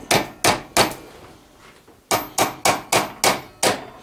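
Hand hammer striking the top of a red-hot forged key shank, driving its hollow end down over a bolt head held in a vise to open the key's socket to fit the lock's bolt. Two runs of quick ringing blows, about three a second: four, then a pause of about a second, then six more.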